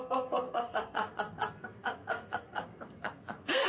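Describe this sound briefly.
A woman's deliberate laughter-yoga laugh: a deep breath in.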